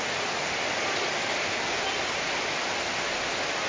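Heavy rain pouring down, a dense steady hiss with no breaks.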